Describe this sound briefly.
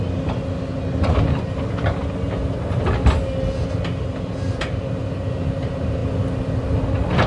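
Hyundai crawler excavator's diesel engine and hydraulics running steadily under load as the bucket digs into a hillside.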